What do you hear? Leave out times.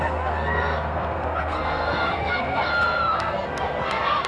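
Overlapping shouted calls from players and spectators during a girls' lacrosse game, with many voices rising and falling in pitch over a general crowd murmur and a few sharp clicks.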